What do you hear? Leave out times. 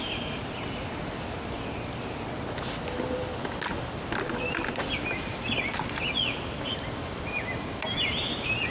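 Birds chirping on and off in short, quick calls.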